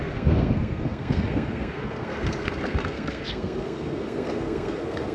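Wind on the microphone and tyre rumble from a bicycle rolling along a paved lane, a steady rushing noise with a low thump about half a second in and a few light clicks and rattles.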